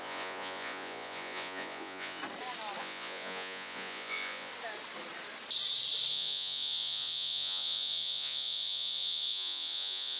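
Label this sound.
hiss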